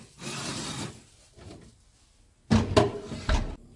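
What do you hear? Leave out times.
Metal baking tray carrying a steel cake ring being handled into an oven: clattering knocks and metal scraping against the oven rails, in several spells.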